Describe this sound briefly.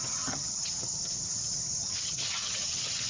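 Water poured from a plastic scoop onto garden soil, in repeated pours and splashes, with the scoop dipped and sloshed in a plastic bucket between them.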